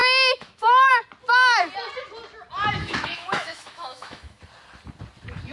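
A child's high voice calling out a slow count, four evenly spaced sung-out syllables about half a second apart, then fainter children's voices and the rustle of a handheld phone.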